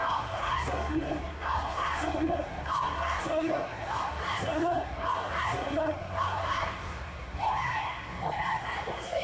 Ketagalan Boulevard, Occasions on Election-related Activities, Rode NT4+Zoom H4n
台北市 (Taipei City), 中華民國, 10 December 2011, 10:37